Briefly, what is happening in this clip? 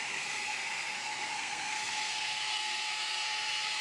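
Multi-blade stone saw cutting a granite block: a loud, steady hiss and grind of the blades in the stone.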